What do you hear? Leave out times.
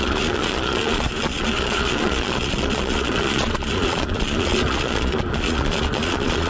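Loud, steady wind rush buffeting a bike-mounted camera's microphone at about 60 km/h, with the hiss of road-bike tyres on a rain-soaked road.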